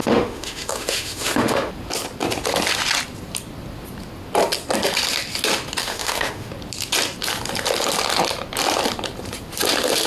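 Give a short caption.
Cardboard and plastic packaging being handled during unboxing.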